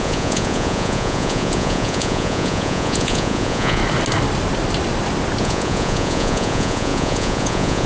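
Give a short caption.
Underwater rocky-reef ambience.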